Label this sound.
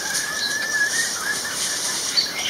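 bird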